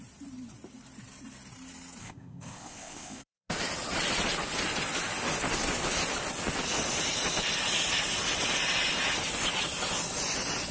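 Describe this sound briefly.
Pressure washer jet spraying water over a pickup's engine bay.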